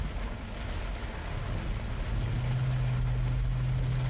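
Inside a moving vehicle in heavy rain: steady road and engine rumble with rain hitting the windshield, and a steady low hum joining about halfway through.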